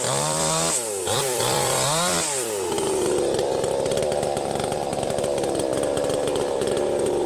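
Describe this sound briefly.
Two-stroke chainsaw cutting through a fallen tree trunk.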